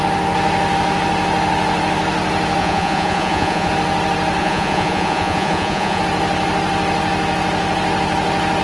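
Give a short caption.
Diesel generator set running at a steady speed: a constant engine drone with several steady hum tones that never change.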